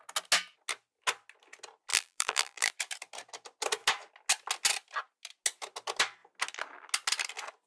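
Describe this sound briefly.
Mini magnetic balls clicking together.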